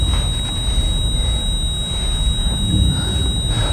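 A low, steady rumble with a few soft breaths, one just after the start and one near the end.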